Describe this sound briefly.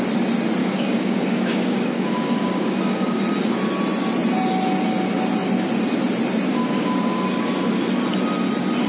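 Passenger coaches of the KA Taksaka train rolling slowly past on the rails, making a steady, even rumble. Short, thin wheel squeals come and go throughout.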